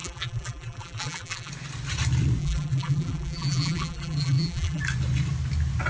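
Light crackling and rustling of a cardboard donut box and its wrapping as an eclair is lifted out by hand. A low steady hum comes in about two seconds in.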